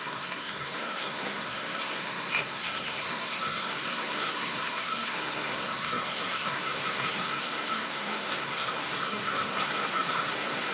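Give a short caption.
Model railway train running on the track: a small electric motor's thin whine over a steady hiss of wheels on rails, swelling and easing a little in loudness.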